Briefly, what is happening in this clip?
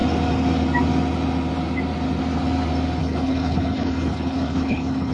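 Heavy diesel engine running steadily at a constant pitch.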